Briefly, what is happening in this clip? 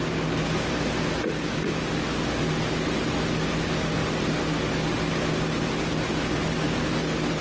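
Steady fan-like mechanical hum.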